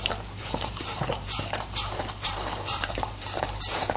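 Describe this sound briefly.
Dog licking honey off a wooden cutting board.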